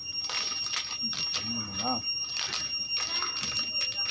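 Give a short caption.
People talking in bursts.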